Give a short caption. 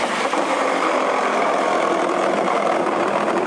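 Corded reciprocating saw running steadily under load as its blade cuts through the thin sheet-metal roof of a Volkswagen.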